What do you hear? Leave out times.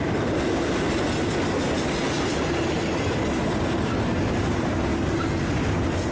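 Double-stack intermodal container cars of a freight train rolling past.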